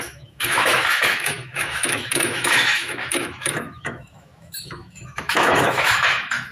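Metallic rattling and clicking of a drill bit in a bench drill press's chuck as the chuck is turned by hand to seat and grip the bit. It comes in two stretches, the second shorter and louder.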